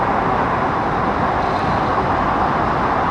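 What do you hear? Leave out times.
Steady, even outdoor background roar with no distinct events.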